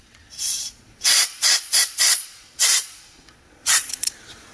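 Compressed-air blow gun fired in about seven short hissing blasts, several in quick succession, blowing out an alternator wiring-harness connector freshly cleaned with electrical contact cleaner.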